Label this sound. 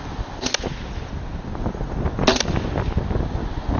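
rifle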